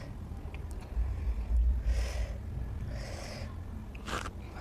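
Close-miked mouth sounds of eating sour citrus: sucking and slurping with sharp breaths drawn in about a second apart, and a short wet smack near the end. A low bump of the table or microphone comes early on and is the loudest thing.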